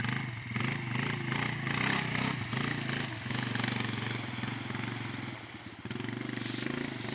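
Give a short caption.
Arctic Cat DVX 250 quad's single-cylinder engine revving hard as it churns through mud and water.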